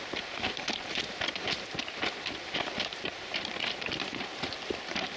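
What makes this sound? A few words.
footsteps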